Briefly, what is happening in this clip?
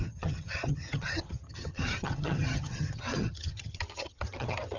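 A person panting and gasping hard and fast, with several sharp thumps and knocks along the way.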